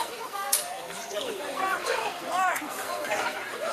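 Chatter of several people talking at once.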